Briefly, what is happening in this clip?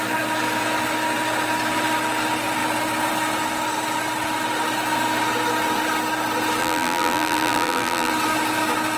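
Bandsaw running steadily while its blade rips through a block of oak: a constant motor hum under the blade's cutting noise.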